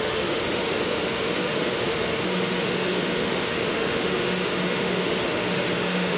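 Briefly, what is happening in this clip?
Table saw fitted with a dado stack, running with a steady whir and constant hum while the spinning stack is raised up into a sacrificial MDF auxiliary fence, cutting its clearance arc and setting the dado depth.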